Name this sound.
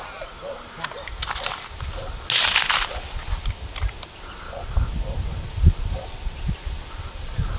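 shotgun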